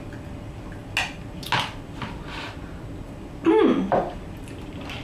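Two sharp clinks of tableware: a bowl and fork set down on the table about one and a half seconds in. Near the end, a brief throat sound from the eater with a sliding pitch, and a few faint mouth or cutlery ticks between.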